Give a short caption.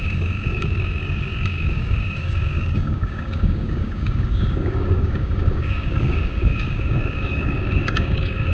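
Riding noise from a bicycle with a handlebar-mounted camera: steady low rumble of wind on the microphone and tyres on a concrete path. Above it, a steady high-pitched buzz comes and goes several times.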